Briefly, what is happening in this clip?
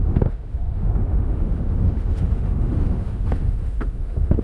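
Santa Cruz Bronson mountain bike ridden fast down a rough dirt trail: steady wind buffeting on the microphone and tyre noise, with frequent rattles and knocks from the bike over bumps.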